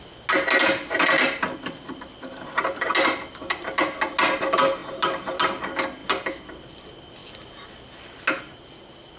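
Metal clinking and rattling from a brake-line flaring tool as its steel yoke is fitted over the clamped flaring bar and the feed screw is turned, setting up a double flare on steel brake line. The clatter stops about two-thirds of the way through, and one last click follows a couple of seconds later.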